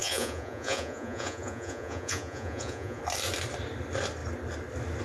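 A person biting and chewing food close to the microphone, with short crunches, the two loudest about half a second and three seconds in.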